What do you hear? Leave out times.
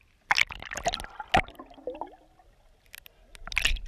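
Sea water slapping and sloshing around a waterproof camera held at the surface.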